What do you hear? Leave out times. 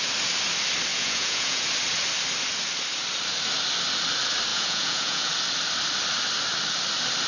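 Steady rushing hiss of water from a partly frozen waterfall, falling behind hanging icicles onto an ice cone below.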